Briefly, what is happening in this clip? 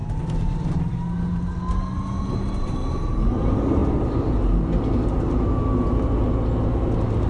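MAN Lion's City hybrid bus driving.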